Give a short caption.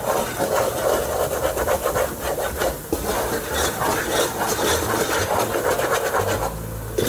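Wooden spatula scraping and stirring thick red bean paste with sugar in a pot.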